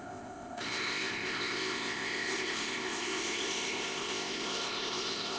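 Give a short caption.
Small wood lathe's motor humming steadily while a gouge cuts the spinning wooden blank.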